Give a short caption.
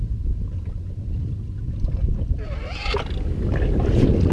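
Steady low rumble of wind and water around a small open fishing boat at sea.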